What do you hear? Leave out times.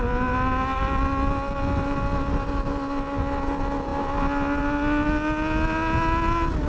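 Sport motorcycle's engine pulling through the gears at highway speed.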